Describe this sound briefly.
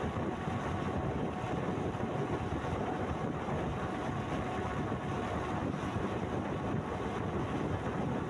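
Motorcycle running steadily at road speed, with wind rushing over the microphone. A faint whine rises slowly in pitch through it.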